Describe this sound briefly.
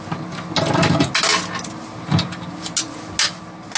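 Sharp clicks and knocks of a chrome water-purifier faucet being pulled out of its countertop mounting hole and handled against the counter.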